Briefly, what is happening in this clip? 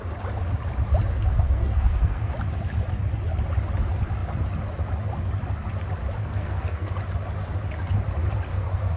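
Boat motoring through moving water: a steady low engine hum under water rushing and gurgling along the hull, with small crackles and splashes.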